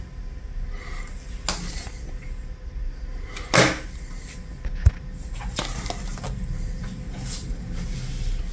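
A comic book in a plastic bag with a backing board being handled and lifted, giving a few sharp clicks and taps, the loudest about three and a half seconds in.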